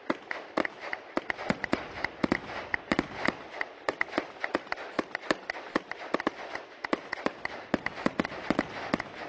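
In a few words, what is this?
firework cake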